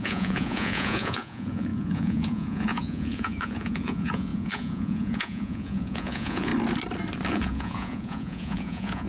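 Wooden slatted folding camp table being unfolded and set up: repeated wooden clacks and knocks as the legs are swung out and the top is laid flat.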